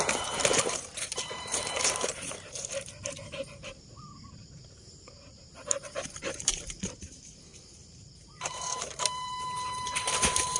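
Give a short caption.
RC rock crawler's electric drive giving a steady high whine as it creeps along at low throttle, with crackling and scraping as its tyres climb over dry leaves and rock.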